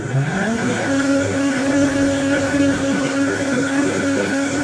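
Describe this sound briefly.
Vitamix high-speed blender blending a thick green smoothie.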